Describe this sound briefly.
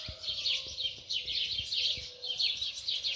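A dense, continuous chorus of many small birds chirping.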